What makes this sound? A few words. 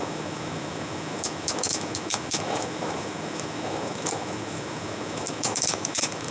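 crimping tool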